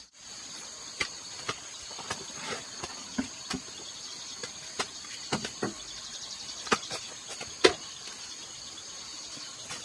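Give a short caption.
A steady high insect drone of crickets or cicadas, with scattered sharp knocks and clicks.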